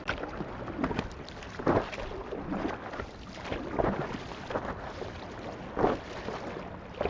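Sea water splashing against a stand-up paddleboard's nose as it is paddled out through small waves, a splash every second or two over a steady wash of water.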